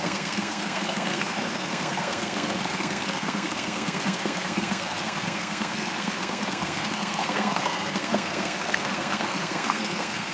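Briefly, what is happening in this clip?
Steady running water, like a stream flowing.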